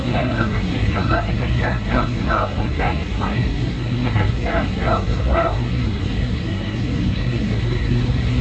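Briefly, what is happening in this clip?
Boeing 757-200 cabin noise while taxiing: a steady jet engine roar at low power with several steady whining tones, heard from a seat over the wing.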